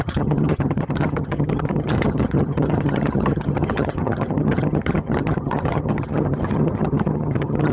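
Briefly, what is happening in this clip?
Wind buffeting the microphone of a bike-mounted action camera while a cyclocross bike rides over bumpy grass, with a constant clatter of knocks and rattles from the bike.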